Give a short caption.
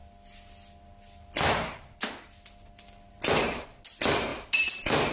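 Tippmann TPX CO2 pepper-ball pistol firing a string of about ten sharp shots.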